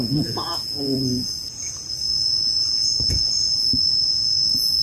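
Night insects, likely crickets, keep up a steady high-pitched drone. In the first second or so there are brief low voices, and a few soft knocks follow.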